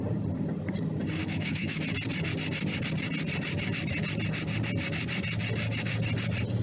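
Cut edge of a black plastic container rubbed by hand back and forth on a flat sheet of sandpaper, sanding the edge smooth. The strokes are quick and even, about five or six a second, starting about half a second in and stopping near the end.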